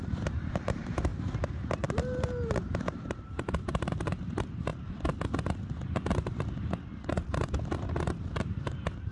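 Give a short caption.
Aerial fireworks going off in a rapid, near-continuous barrage: shell bursts and crackles overlapping with hardly a pause.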